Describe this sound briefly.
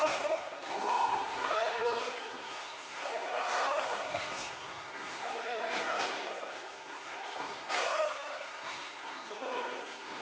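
Gloved punches and kicks thudding and slapping on gloves and guards during kickboxing sparring, with many voices calling out, echoing in a large training hall.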